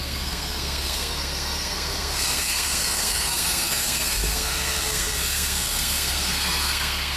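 Dump truck tipping a load of road base gravel: a steady rushing, scraping hiss of gravel sliding out of the raised bed, which builds about two and a half seconds in, over a low engine rumble and a faint high whine that rises and later falls.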